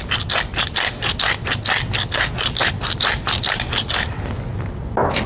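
Hand-twisted wooden pepper mill grinding pepper, a quick even run of crunchy clicks, about four or five a second, that stops a little after four seconds in. Two sharp knocks follow near the end.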